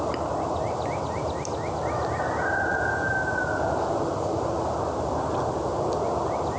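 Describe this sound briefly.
Hushed whispering voices over a steady low rumble.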